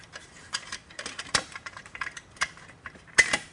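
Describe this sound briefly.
Tripod feet and locking bolts being worked into the slots of a ProMax track dolly by hand.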